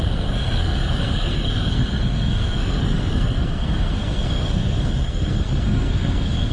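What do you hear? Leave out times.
Steady wind rushing over the microphone of a moving bike, a loud low buffeting with a faint steady high whine above it.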